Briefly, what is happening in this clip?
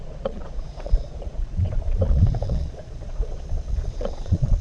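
Small waves lapping and slapping against the hull of a drifting bass boat, with uneven gusts of wind rumbling on the microphone.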